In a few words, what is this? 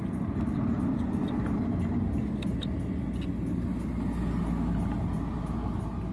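car part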